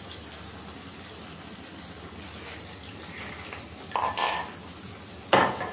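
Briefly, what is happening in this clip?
A steel spatula stirring and scraping vegetables in a non-stick kadhai.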